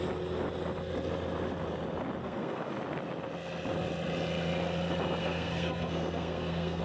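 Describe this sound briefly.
Cat Challenger 765B tracked tractor's diesel engine running steadily under load while pulling a seven-furrow reversible plough.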